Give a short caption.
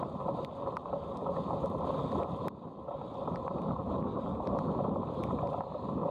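Wind rushing over the microphone of a camera riding along on a cyclocross bike at speed, with many small knocks and rattles from the bike on rough ground.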